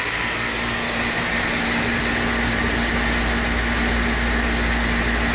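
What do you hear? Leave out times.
Central air conditioner's outdoor condensing unit running: the Goodman reciprocating compressor's steady hum under the rush of the condenser fan. The R-22 system is cooling normally on its new fixed piston metering device.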